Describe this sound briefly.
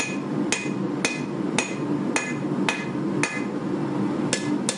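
Hand hammer striking a red-hot bar of 1095 carbon steel on an anvil, forging a knife blade.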